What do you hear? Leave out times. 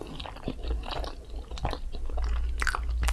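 A person chewing a mouthful of gajar ka halwa (carrot halwa cooked in ghee with khoya and dry fruit), heard very close on a lavalier microphone: moist chewing with many small sharp clicks and crunches.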